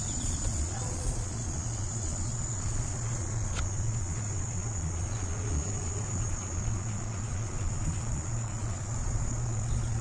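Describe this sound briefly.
Crickets trilling steadily, a constant high-pitched tone, over a low steady hum.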